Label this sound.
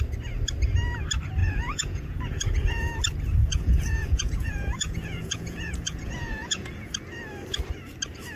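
prairie dog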